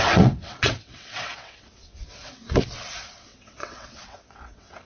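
A hardcover photobook and loose photo prints handled on a desk, with the hardcover laid down on top of the prints. A sharp knock about half a second in, a few smaller knocks, and paper rustling and sliding between them.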